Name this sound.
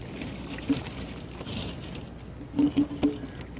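rice pouring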